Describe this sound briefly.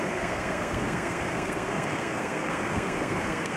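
Steady rush of running water.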